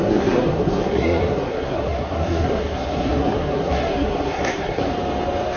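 Fabrication-shop machinery running with a steady hum over a low rumble, with sheet metal scraping and clanking a few times as it is handled.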